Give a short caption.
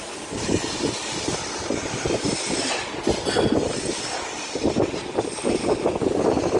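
Steel punch and drift being struck and worked against the casing of a twin-lobe compressor.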